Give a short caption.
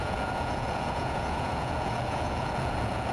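Steady rush of wind and road noise from a TVS Ntorq 125 scooter ridden at highway speed, about 65 to 90 km/h, with its single-cylinder engine running under it.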